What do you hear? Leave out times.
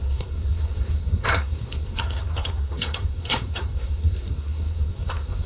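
Small metal clicks and clinks of steering-head bearing parts being handled and set onto a moped frame's steel head tube, over a steady low hum.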